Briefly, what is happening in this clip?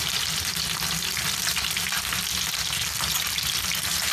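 Chicken wings and feet pan-frying in oil in a nonstick frying pan: a steady sizzle dotted with crackles and pops, with a spatula turning and scraping the pieces now and then.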